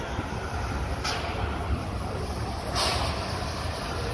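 Steam tank locomotive moving slowly, with a hissing exhaust beat about every two seconds over a steady low rumble.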